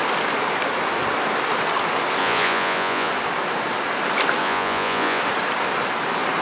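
Rushing river water: a steady wash of fast-flowing whitewater over rocks, with a few faint splashes.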